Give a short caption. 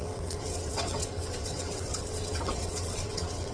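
Diced onion frying gently in butter and oil in a wok, a steady sizzle.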